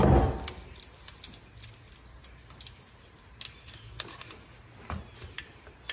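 A small pick prying a wheel-speed-sensor cable out of its clip on the wheel carrier: faint, scattered clicks and scrapes of metal on cable and clip, with one loud thump just after the start.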